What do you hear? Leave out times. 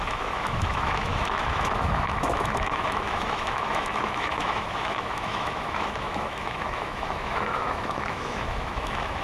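Mountain bike rolling fast down a loose dirt and gravel trail: a steady rush of tyre and riding noise with many scattered small clicks and rattles.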